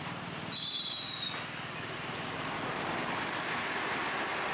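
Large Mercedes-Benz coach bus driving past close by over a railway level crossing, its engine and road noise swelling and loudest in the second half as it goes by. A brief high tone sounds about a second in.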